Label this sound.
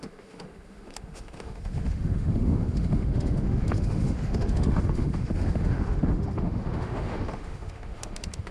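wind noise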